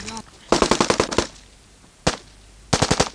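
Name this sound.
assault rifle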